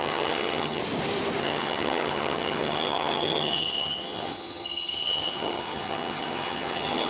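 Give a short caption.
Tobu 200-series limited express electric train pulling into the platform: wheels rumbling and clacking on the rails, growing louder as the cars roll past.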